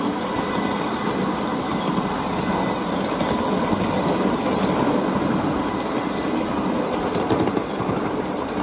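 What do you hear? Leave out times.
Ride-on miniature backyard train rolling along its track: a steady rumble and clatter of wheels on the rails.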